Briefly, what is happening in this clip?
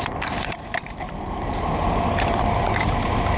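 Fire engine's diesel engine running.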